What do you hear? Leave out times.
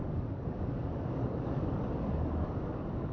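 Sea waves breaking and washing over rocks along the shore.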